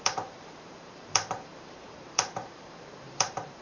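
Keypad button on a JINHAN JDS2023 handheld oscilloscope being pressed four times, about a second apart, each press a quick double click. The presses step the horizontal timebase.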